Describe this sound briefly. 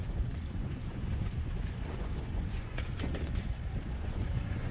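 Wind buffeting the microphone of a camera on a moving bicycle: a steady low rumble, with occasional light clicks.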